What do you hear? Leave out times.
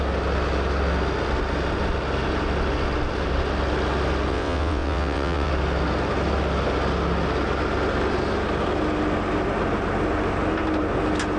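Doosan DX140LC tracked excavator's diesel engine running steadily under working load as it digs and swings its bucket to load a dumper.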